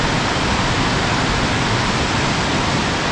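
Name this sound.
river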